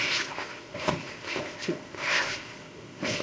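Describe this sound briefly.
Hand mixing flour into a soft, sticky yeast dough in a plastic bowl: irregular wet squishing and slapping, with frequent light knocks against the bowl.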